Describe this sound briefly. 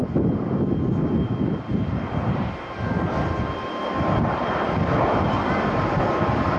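Boeing 737-800's two turbofan jet engines running at takeoff thrust as the airliner lifts off and climbs away: a loud, steady jet roar with a faint whine over it. Strong gusts buffet the microphone throughout.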